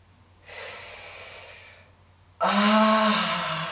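A man's exaggerated, theatrical sighing: a long breathy intake of air about half a second in, then a long drawn-out voiced sigh that sinks slowly in pitch.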